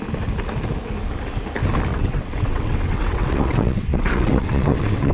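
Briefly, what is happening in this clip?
Mountain bike ridden fast down a dirt forest trail: wind rushing over the camera microphone, with tyre rumble and short knocks and rattles from the bike over bumps.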